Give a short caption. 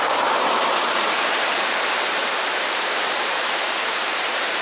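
Steady outdoor noise, an even rushing hiss with no distinct events.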